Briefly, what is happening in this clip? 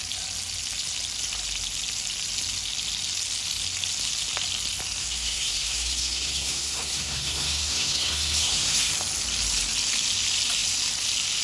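Kingfish fillets frying skin-side down in olive oil in a stainless steel pan.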